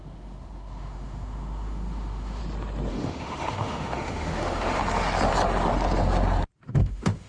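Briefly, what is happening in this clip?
A station wagon driving on a snowy road, its engine and tyres on packed snow growing louder as it comes closer.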